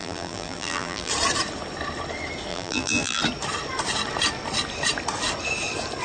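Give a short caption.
A steel ladle stirring a thin vegetable curry in an aluminium cooking pot, with scattered sharp clinks and scrapes of metal against the pot's sides and rim.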